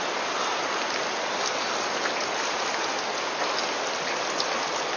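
Steady hiss of a fast-flowing creek, its level even throughout.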